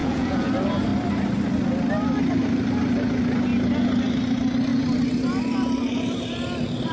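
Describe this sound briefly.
Modified cars driving off one after another on wet tarmac, engines running with a steady drone and tyres hissing on the wet road, over spectators' chatter and calls.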